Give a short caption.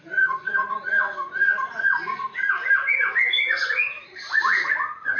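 White-rumped shama (murai batu) singing loudly.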